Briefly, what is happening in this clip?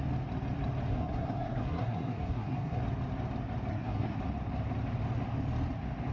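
Big exposed engine of a vintage racing car running at a loud, steady idle, with an even low note that holds unchanged throughout.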